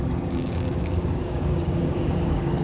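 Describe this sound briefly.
Steady engine drone, a constant low hum with several held tones that barely change in pitch.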